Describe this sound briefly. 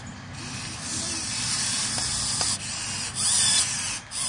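Electric motors and gearboxes of a Huina 1580 RC excavator whirring as the boom, arm and bucket move, starting and stopping often.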